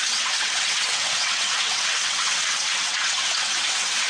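Steady rush of pool water: a continuous, even hiss with no separate splashes standing out.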